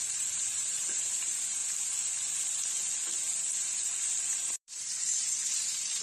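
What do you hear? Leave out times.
Oil sizzling steadily in a non-stick wok as fried fish pieces, green peppers and onions stir-fry with sauce, with a few faint ticks.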